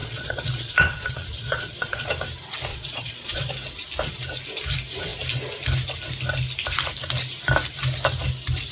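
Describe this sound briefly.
Stone pestle grinding chilies and shallots in a stone mortar (ulekan and cobek) for sambal terasi: a continuous wet scraping and crushing, broken by sharp stone-on-stone knocks with a short ring.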